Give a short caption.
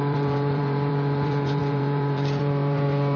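Mazda RX-7's two-rotor 13B rotary engine, breathing through headers and straight pipes, heard from inside the cabin while cruising at a steady 4,000 rpm or so. Its loud, even drone holds one pitch throughout, with only slight drifts.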